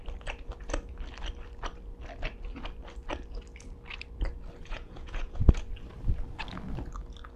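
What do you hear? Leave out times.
A person eating close to a microphone: wet chewing and biting, with many small sharp crackling clicks.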